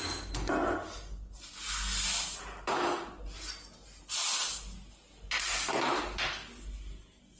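Metal clinks and knocks, with a longer scrape about two seconds in, as a euro-profile lock cylinder and hand tools are handled and taken out of a steel bench vise.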